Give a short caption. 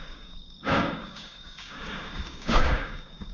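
Insects keep up a steady high-pitched sound outdoors.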